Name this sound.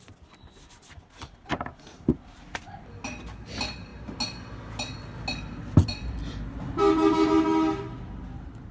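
wire brush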